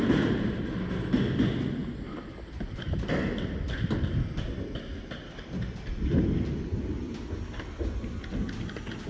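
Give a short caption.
Paintball game action: scattered sharp pops of markers firing and irregular thuds over a low rumble of wind and handling.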